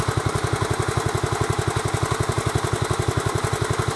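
Swapped-in small engine of a Sears Suburban 12 garden tractor idling steadily, an even, rapid run of firing pulses at about a dozen a second.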